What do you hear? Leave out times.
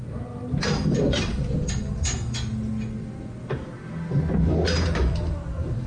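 Metal clanks and knocks as parts are handled inside a Brunswick A2 pinsetter: a string of sharp strikes.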